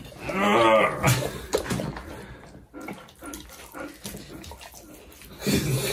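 Alaskan Malamute licking and chewing raw meat held in a person's hands, with wet smacking and slurping. A short vocal sound comes about half a second in.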